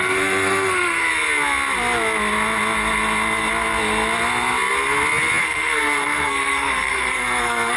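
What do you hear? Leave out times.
Small open-wheel race car's engine heard on board while driving.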